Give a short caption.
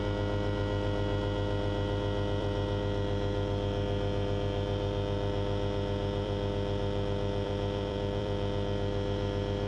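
Alisport Silent-in motorglider's self-launch engine and propeller heard from the cockpit, running at steady power in the climb. A loud, even drone that holds one pitch throughout.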